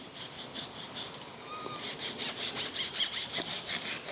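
A kitchen knife sawing back and forth through raw pork belly on a wooden cutting board, with quick, even rasping strokes that grow louder about two seconds in. The slab is being slit lengthwise partway through, about two-thirds of its depth.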